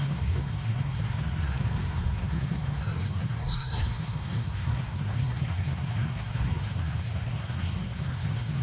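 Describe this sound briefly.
Forest ambience: a steady, high-pitched insect drone over a continuous low rumble.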